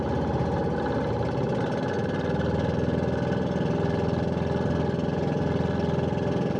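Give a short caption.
Small outrigger fishing boat's motor running steadily while the boat is underway.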